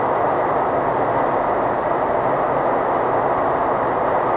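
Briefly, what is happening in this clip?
Steady road and tyre noise with engine hum inside a car's cabin while cruising on a motorway, picked up by the windscreen dashcam.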